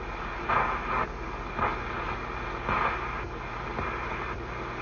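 RCA A25 tube shortwave radio's speaker hissing with static and a low hum, the noise swelling louder in pulses about once a second.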